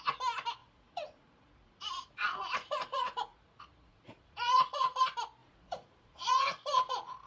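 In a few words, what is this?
baby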